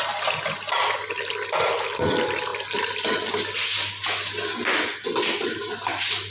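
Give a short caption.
Metal ladle stirring and scraping through frying onion-tomato masala in a metal cooking pot, the wet masala sizzling and squelching.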